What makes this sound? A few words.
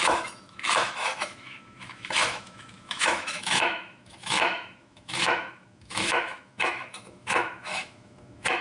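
knife chopping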